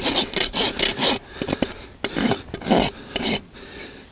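A farrier's hoof rasp filing a young foal's hoof in faint, rough strokes: a quick run in the first second and a half, then a few slower strokes, stopping before the end. The heels are being evened up during a trim.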